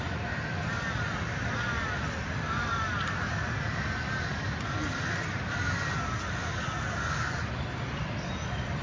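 Birds calling in a string of short, arching calls that stop near the end, over a steady low rumble.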